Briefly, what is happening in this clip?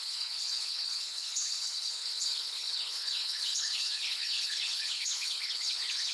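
Outdoor ambience: a steady high-pitched drone of insects.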